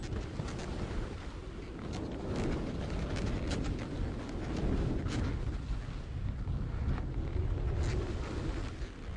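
Wind buffeting the camera microphone during a fast descent of a groomed snow slope, a continuous low rumble, with repeated short scrapes and hisses of edges cutting the snow.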